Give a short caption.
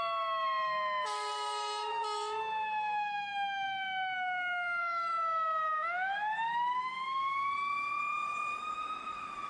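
Emergency sirens of a fire engine and an ambulance setting off on a run.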